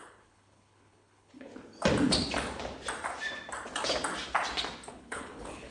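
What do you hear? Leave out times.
Table tennis ball clicking.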